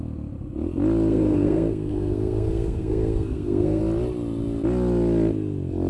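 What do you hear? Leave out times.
Yamaha TT-R125's single-cylinder four-stroke engine running under load during a wheelie.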